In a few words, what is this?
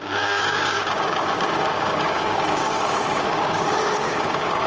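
lathe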